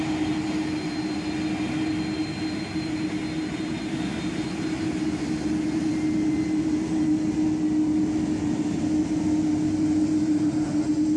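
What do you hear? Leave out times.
McDonnell Douglas MD-11's three turbofan engines running at taxi power as the airliner rolls slowly by. It is a steady low hum under a thin high whine over a broad rushing noise.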